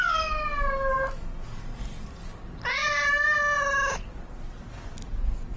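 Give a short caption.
Cats meowing, about ten separate meows. The first four are long and drawn out.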